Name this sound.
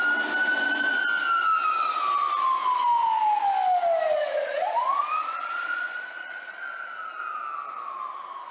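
fire engine siren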